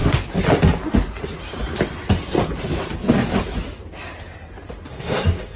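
Bodies and bare feet thudding and scuffing on foam grappling mats, with the loudest thud about a second in, then softer scattered knocks and short breaths.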